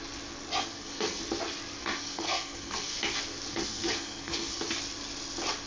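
Boiled potato pieces frying in hot mustard oil in a metal kadhai, stirred with a metal spoon: a steady sizzle with sharp scrapes and clinks of the spoon against the pan about every half second.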